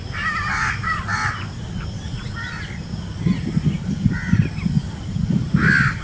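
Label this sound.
crow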